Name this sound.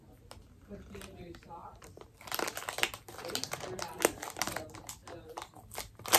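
packaging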